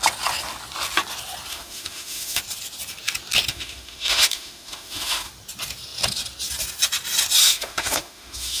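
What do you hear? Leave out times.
Stacks of round paper and card cutouts are being handled, shuffled and flicked through. The sound is a dense, irregular crisp paper rustling with many light ticks and taps.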